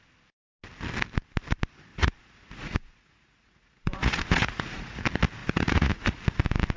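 Methi paratha crackling and sizzling on a hot iron tawa: a few loud separate pops and crackles at first, then dense, continuous crackling from about three and a half seconds in.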